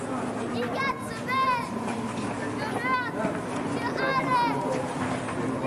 Ernst-Reuter-Platz, Monheim am Rhein, Deutschland - Listen Ernst Reuter Platz - excerpt of world listening day 22
A project in cooperation wth Radio Rakete - the internet radio of Sojus 7.
soundmap nrw - topographic field recordings and social ambiences